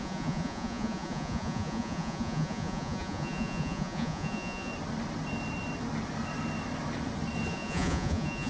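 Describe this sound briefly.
Streetcar standing at a stop with a steady low hum.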